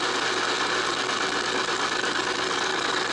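Steady hiss with a low hum underneath from an HP 8568B spectrum analyzer set up as a shortwave receiver, heard while it is being tuned to 7190 kHz and before any signal is demodulated.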